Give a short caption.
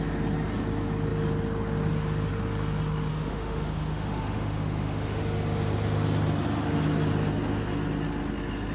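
Engines of heavy road-paving machinery running, a steady hum that shifts in pitch several times as the machines work.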